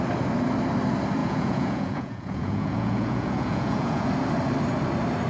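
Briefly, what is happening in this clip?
JCB 3DX Super backhoe loader's diesel engine working under load as the machine pushes and levels dirt with its front bucket, its pitch rising and falling as the throttle changes. The sound briefly dips several times.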